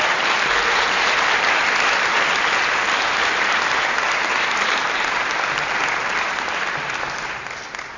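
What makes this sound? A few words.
audience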